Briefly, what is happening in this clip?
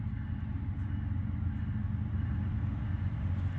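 Norfolk Southern diesel freight locomotives drawing near and passing with a heavy, steady low engine drone.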